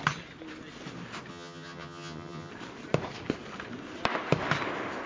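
Break-action over-under gun being handled at the firing line: a string of sharp metallic clicks and knocks as the action is opened and fresh cartridges are loaded, the loudest near the start and about four and a half seconds in.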